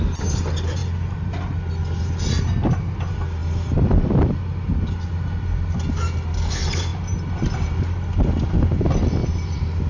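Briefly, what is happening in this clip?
Caterpillar hydraulic excavator's diesel engine running steadily as its bucket breaks into a building's masonry wall, with scattered knocks and crashes of breaking masonry.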